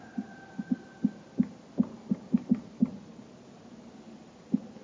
Lithuania, Utena, woodpecker in soundscape
woodpecker in village soundscape